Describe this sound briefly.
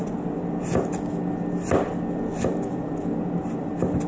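Kitchen knife slicing a red apple on a cutting board.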